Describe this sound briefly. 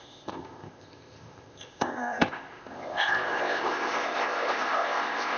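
A tennis rally on a hard court.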